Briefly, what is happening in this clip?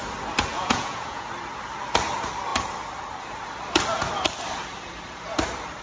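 Boxing gloves striking focus mitts.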